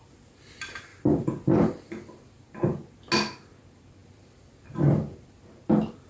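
Stainless steel threaded pipe fittings being handled and set down on a wooden workbench: a string of short knocks and clinks, one about three and a half seconds in with a brief metallic ring.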